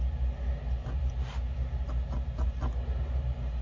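Soft, short ticks of a felting needle stabbing into wool, about six of them between one and three seconds in, over a steady low hum.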